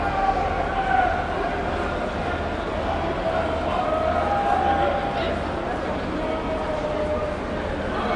neoscenes: football fans in Kiel
Kiel, Germany